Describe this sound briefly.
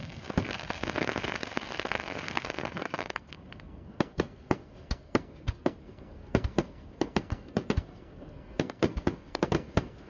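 Japanese aerial firework shells bursting in quick succession: many sharp bangs over a dense crackle.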